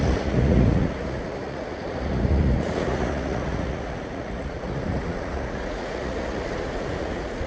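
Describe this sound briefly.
Sea waves surging and breaking over a rocky shoreline, with wind buffeting the microphone.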